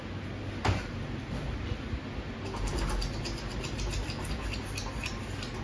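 1989 Casablanca Venus ceiling fan coasting down after being switched off, with a sharp click about a second in. A run of light ticks follows in the second half.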